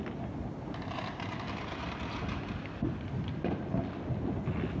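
Aerial fireworks going off: an unbroken rumble and crackle with several sharper bangs standing out, two of them close together a little past the middle.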